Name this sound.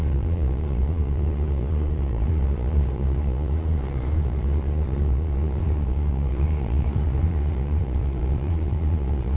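truck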